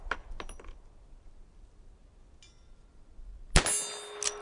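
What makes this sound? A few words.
rifle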